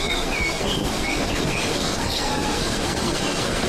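Outdoor ambience: a steady low background hiss with scattered short bird chirps throughout.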